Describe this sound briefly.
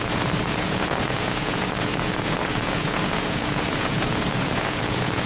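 Steady hiss with faint scattered crackle and a faint low hum: the background noise of an old film soundtrack, with no distinct sound events.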